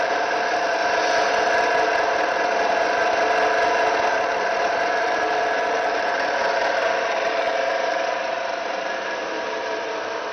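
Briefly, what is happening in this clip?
Horizontal rib plough mixer running.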